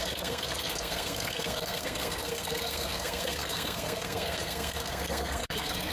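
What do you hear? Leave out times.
Wooden wishing-well garden fountain running: a steady stream of water trickling from its tipped bucket spout into the basin below.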